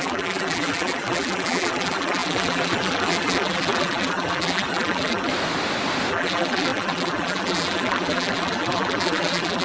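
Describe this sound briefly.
Waterfall pouring over a rock ledge: a steady, unbroken rush of falling water.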